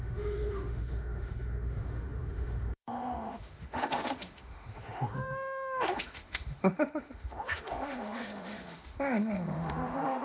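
A kitten mewing and crying loudly while it bites and licks at a lick-treat tube, with one long drawn-out mew and a lower falling cry near the end, amid wet smacking clicks. Before that comes a single short cat call over a steady low hum.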